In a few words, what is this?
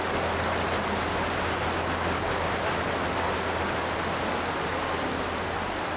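water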